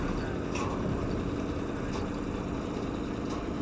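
Three-axle dump truck's diesel engine running steadily at low revs as the truck creeps forward and turns.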